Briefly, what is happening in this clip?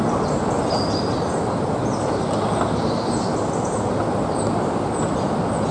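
Steady outdoor background noise, a low hiss and rumble, with scattered short, high chirps and whistles from small birds calling in the background.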